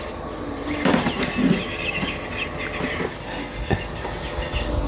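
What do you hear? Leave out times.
Tiny LDARC X43 micro crawler's electric motor and gearing whining faintly as it crawls over the terrain, with a few light knocks of wheels and chassis against the surface.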